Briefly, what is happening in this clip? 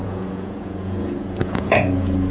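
Large kitchen knife cutting through a cream cake and knocking against the ceramic plate.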